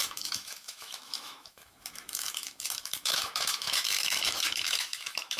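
Clear plastic wrapping being peeled and crinkled off a metal Poké Ball tin, a stream of crackles and small clicks, busiest in the second half.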